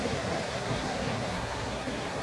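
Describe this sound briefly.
Large ocean waves breaking and surf washing up a sandy beach.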